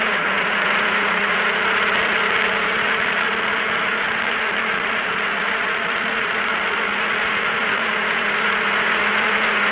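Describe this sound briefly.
A drone's electric motors and propellers running steadily in flight, heard from the onboard camera as a loud whirring hum over a hiss.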